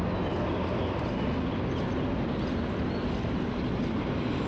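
Boat motor running steadily: a low, even hum with a rushing noise over it.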